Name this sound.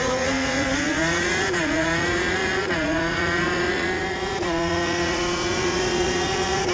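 motorcycle engine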